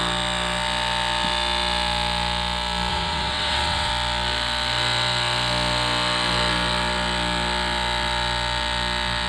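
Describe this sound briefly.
Electric straight-knife cloth cutting machine running steadily, its reciprocating blade cutting through a thick stack of fabric layers.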